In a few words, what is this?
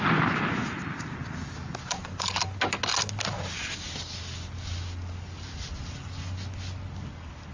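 rifle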